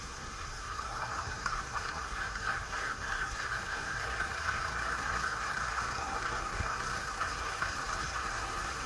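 HVAC vacuum pump running steadily while it evacuates an air-conditioning system, drawing it down into the tens of thousands of microns; the sound gets slightly louder about a second in.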